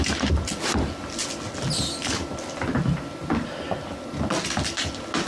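Scattered taps, knocks and scuffles of kittens play-hunting on a carpeted floor, with one louder thump about half a second in and a quick run of taps about four seconds in.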